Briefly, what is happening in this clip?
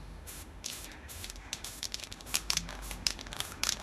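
Paper being crumpled and crinkled by hand.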